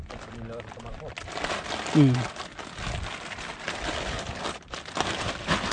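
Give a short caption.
Rustling and crinkling of a mesh landing net and a plastic bag being handled as caught fish are tipped into a plastic cooler.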